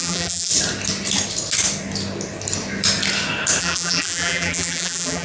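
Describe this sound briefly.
Thin plastic packaging being unwrapped and handled by hand: irregular crinkling and rustling in short bursts, with small clicks and taps against the table.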